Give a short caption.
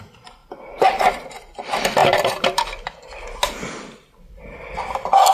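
Handling noise from the red plastic housing of a Clifford & Snell Yodalarm sounder as it is opened: scattered clicks and knocks of plastic parts with stretches of scraping and rustling.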